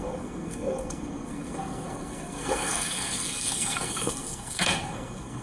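Water pouring and splashing off a pool vacuum and its hose as they are lifted out of the pool, for about two seconds, ending with a single sharp knock.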